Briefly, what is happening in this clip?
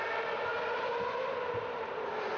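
Formula 1 cars' 2.4-litre V8 engines running at high revs around the circuit, a continuous high-pitched drone from several cars at once.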